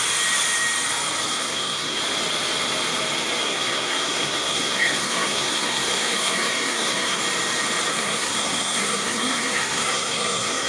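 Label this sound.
band saw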